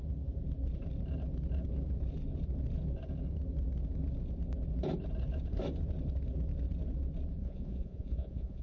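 Robinson R22 helicopter's piston engine and rotor heard from inside the cabin as it moves low along the taxiway, a loud steady low rumble. Two short knocks stand out a little past halfway through.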